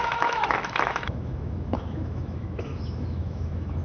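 Spectators clapping, which cuts off abruptly about a second in. After that, quiet ballpark ambience with a steady low hum, a couple of faint knocks and faint bird chirps.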